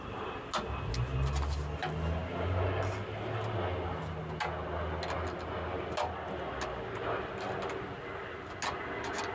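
Needle-nose pliers bending the cut end of a corrugated metal downspout: scattered sharp metal clicks and creaks, the two sharpest about halfway through. A low engine rumble runs underneath from about a second in until past the middle.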